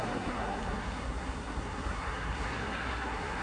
The road beside the old abandoned ice factory is now part of a cycle route, so people on bikes, rollerblades and scooters pass by heard against the constant background of traffic that dominates the area. There is a distant chaffinch singing. A plane and electric-car co-incide towards the end of the recording, the aircraft totally drowning out the sound of the car.
Praha, Česko, 14 June 2022